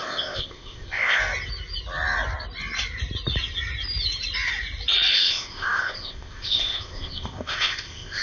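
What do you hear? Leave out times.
Green pet parrot chattering with many short, rapid chirps and squawks, with scattered sharp taps between the calls.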